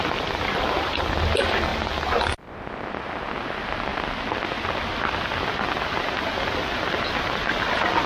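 Steady rain falling onto standing floodwater, with scattered small drips and splashes. About two and a half seconds in, the sound drops out briefly where the recording cuts, then the rain carries on.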